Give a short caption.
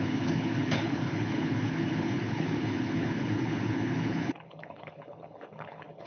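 A spoon stirring thick, bubbling oats in a cooking pan, scraping and clinking against the pan at irregular intervals.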